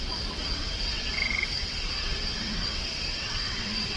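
Night chorus of frogs and insects around a lagoon: a high chirp repeats evenly about three times a second, with short trills twice and low croaks coming about every second and a half in the second half, over steady background noise.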